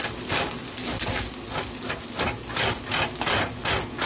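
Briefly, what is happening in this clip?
Wooden spatula stirring fried rice in a cast iron skillet.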